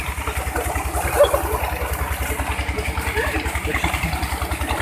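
Tubewell pump engine running steadily with a rapid, even low beat, with water gushing from the outlet pipe and splashing in the tank.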